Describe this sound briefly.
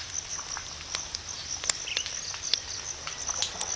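Mangrove mudflat ambience at low tide: a steady high insect buzz with many scattered small clicks and ticks.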